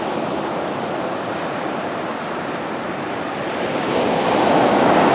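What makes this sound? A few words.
ocean waves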